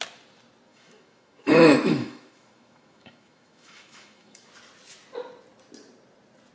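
A man gives a single short throat-clearing cough about a second in, the loudest sound here. Around it are a few faint clicks and rustles.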